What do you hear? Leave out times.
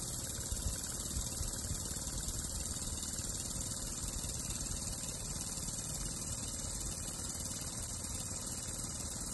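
Small single-acting oscillating model steam engine running steadily on compressed air at about three psi, giving an even, continuous hum.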